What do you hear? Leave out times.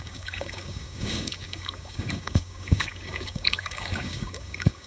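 Kayak paddle strokes dipping and splashing in calm water, with scattered sharp knocks.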